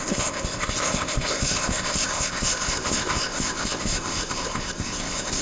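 Wire whisk clicking rhythmically against a stainless steel saucepan, about four to five strokes a second, as egg and hot milk are whisked together to temper them.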